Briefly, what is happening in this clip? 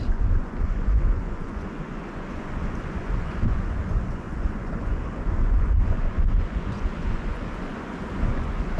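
Wind buffeting the camera microphone in uneven low gusts, with a few crunching footsteps on frozen snow and ice.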